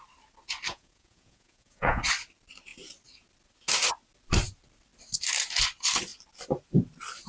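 Plastic cling wrap crinkling and rustling as it is handled, with a few dull thumps of soft bread dough set down on a silicone baking mat, about two seconds in and twice more around the four-second mark.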